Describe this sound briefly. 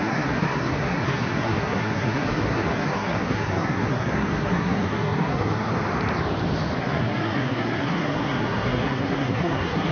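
Fast mountain river rushing over boulders: a loud, steady roar of white water.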